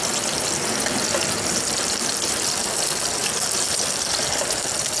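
A large prawn frying in coconut oil in a pan over a portable gas stove: a steady sizzle with scattered small crackles.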